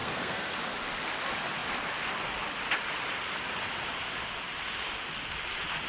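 Steady rush of wind and water, with a single sharp click about three seconds in.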